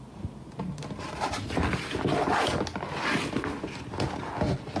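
A page of a picture book being turned by hand: about a second in, a stretch of irregular paper rustling and scraping begins as the page is lifted and laid flat.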